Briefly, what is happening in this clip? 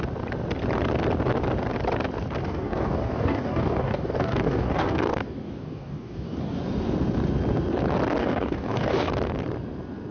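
Heavy wind buffeting on the microphone of a vehicle moving along a road, rising and falling in irregular gusts, with a vehicle's running noise underneath.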